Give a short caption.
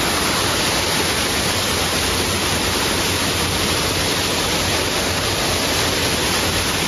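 Fast, shallow water rushing over the stones of a rocky stream, a steady, loud, even rush.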